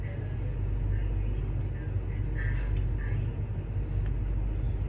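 A spoon working through fruit cocktail in a plastic container: faint scrapes and soft clinks over a steady low hum, with a brief louder clatter near the end.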